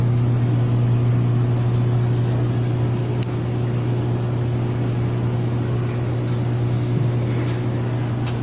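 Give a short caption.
Steady low hum of aquarium equipment, the water pumps and filtration of the store's banks of fish tanks, running without a break.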